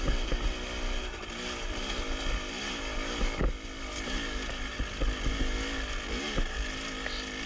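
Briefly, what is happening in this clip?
Dirt bike engine running as it rides a rough trail.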